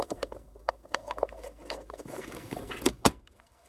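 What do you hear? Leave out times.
Irregular clicks, knocks and light rattles of plastic centre-console trim and small loose screws being handled inside the car.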